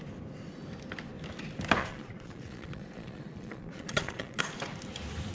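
Vertical blind slats being pushed into the plastic carrier clips on the headrail: a sharp click a little over one and a half seconds in, then a few more clicks and light rattling of the slats around four to four and a half seconds in.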